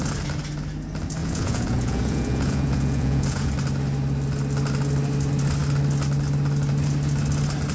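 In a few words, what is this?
bus engine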